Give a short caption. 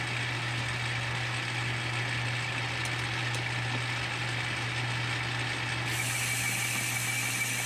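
Metal lathe running while a tool bit turns a rough casting down to diameter: a steady motor hum under the noise of the cut.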